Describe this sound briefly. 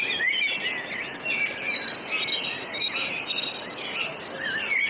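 Several birds chirping and singing, a dense, continuous run of short calls and whistles, with a thin, high, evenly pulsed note beneath much of it and a faint even outdoor hiss.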